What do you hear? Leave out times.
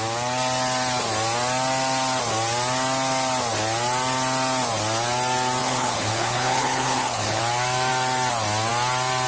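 Large two-stroke chainsaw cutting lengthwise through a freshly milled wooden plank.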